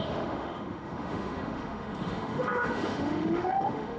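Busy street traffic heard from a moving scooter: a steady haze of road and engine noise, with a vehicle horn tooting briefly near the middle.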